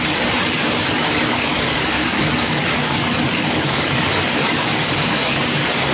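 River cruise boat's engine running at a steady, unchanging drone, under a constant rush of wind and water past the hull, as heard from the lower deck near the stern.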